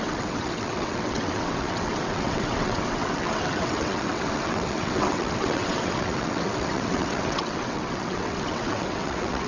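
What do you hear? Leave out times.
Shallow rocky river flowing fast: a steady rush of water over stones.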